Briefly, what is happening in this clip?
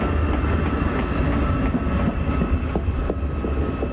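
Class 88 locomotive running light past on the rails.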